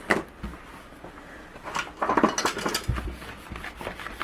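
Soft clicks and taps of hands pressing an inked clear stamp onto cardstock in a MISTI stamping positioner: one click near the start, then a cluster of small taps about two seconds in.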